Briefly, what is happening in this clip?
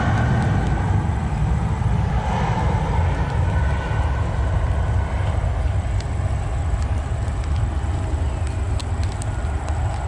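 Airbus A320 jet engines running loud as the airliner rolls along a wet runway.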